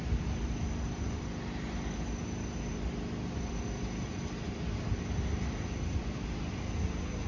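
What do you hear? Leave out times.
A motor running with a steady low rumble and a faint hum.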